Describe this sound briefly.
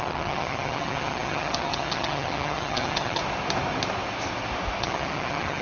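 Syil X5 CNC mill's Z axis jogging upward under power, a steady mechanical running noise of the axis drive.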